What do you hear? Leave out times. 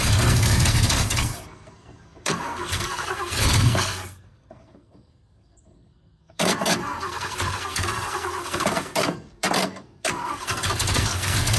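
1979 Ford F350's 400M small-block V8 being started: it cranks and fires in several short bursts that die out between tries.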